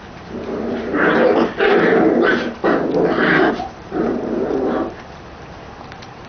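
A young puppy growling in four drawn-out stretches over about four and a half seconds, at its food bowl while eating.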